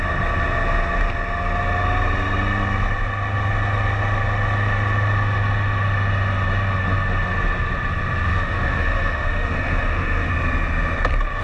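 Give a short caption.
BMW K1300S motorcycle's inline-four engine running under way, with rushing wind noise.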